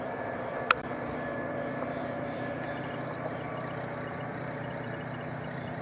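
A steady low mechanical hum with a faint hiss, broken once by a single sharp click about half a second in.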